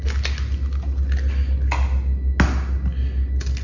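Eggs being tapped and cracked open over a foil pan: a handful of short, sharp taps and cracks, the clearest about two seconds and two and a half seconds in, over a low steady hum.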